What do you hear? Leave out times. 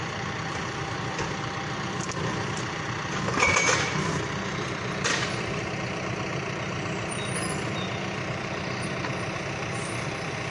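John Deere 6115M tractor's diesel engine running steadily, powering the trailer's hydraulic timber crane.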